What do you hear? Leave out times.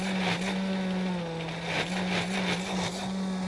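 Countertop blender motor running steadily, blending a thick chili sauce.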